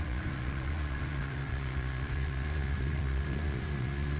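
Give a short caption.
Motorboat engine running steadily at a constant pace, a continuous low drone with occasional short bursts of rushing noise over it.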